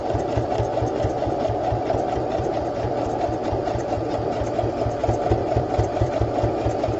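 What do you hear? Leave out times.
Electric sewing machine running steadily on a straight stitch, the needle going up and down in a fast, even rhythm as it sews a long seam through two layers of fabric.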